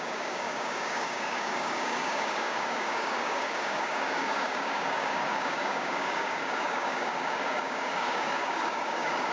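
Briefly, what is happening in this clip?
Freight train wagons rolling past on the rails, a steady wheel-on-rail rumble and hiss with a faint ringing tone.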